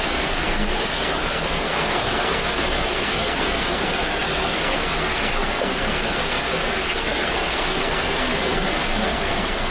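A steady, even rushing noise.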